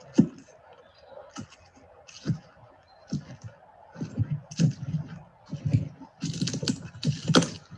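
Irregular clicks, crackles and rustling bursts from a stage soundscape of bog and forest, densest and loudest in the last two seconds.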